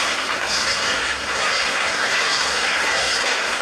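Homemade pedal-driven gearbox of bicycle chains and sprockets being cranked, spinning three threaded-rod propeller shafts: a steady rattling whir with a light click repeating a little under once a second.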